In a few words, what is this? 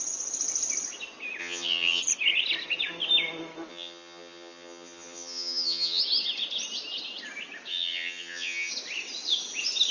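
bird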